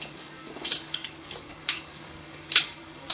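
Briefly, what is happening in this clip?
A door being opened: several sharp metallic clicks and knocks from the knob and latch.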